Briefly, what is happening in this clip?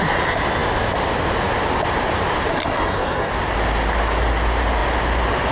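Steady outdoor hiss of wind on the microphone.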